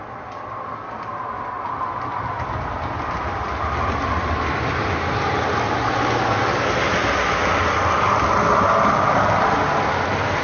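Williams O gauge model EP-5 electric locomotives rolling along three-rail track, a steady running rumble of wheels and motors that grows louder as the train comes close, loudest near the end.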